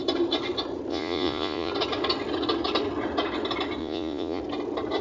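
Truck cab rattling as it drives over a rough dirt road: a dense run of small clicks and knocks over the steady drone of the engine.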